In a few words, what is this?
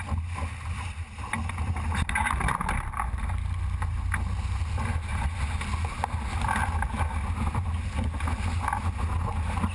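wind noise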